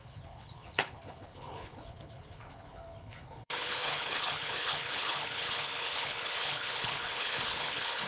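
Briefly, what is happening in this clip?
Electric angle grinder with a sanding disc running against the steel blade of a forged knife, a loud steady high whine with a rasping edge as the disc works the metal.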